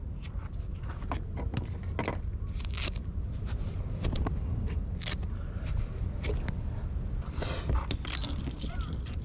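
Gear, including a plastic cooler box, being shifted and packed into a camper van's exterior storage compartment. Scattered scrapes, knocks and clicks, with denser rustling and clicking near the end.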